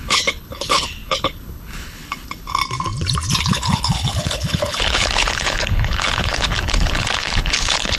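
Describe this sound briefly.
Metal clinks and taps as a brass spirit burner, a metal stove stand and a pot are handled and fitted together.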